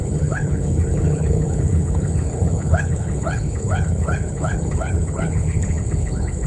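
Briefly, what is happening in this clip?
Baby monkey giving repeated short, rising squeaks.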